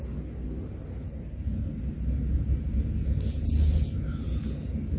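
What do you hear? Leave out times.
A steady low rumble of background noise.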